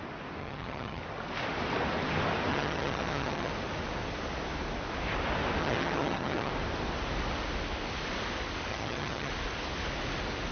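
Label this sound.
ocean waves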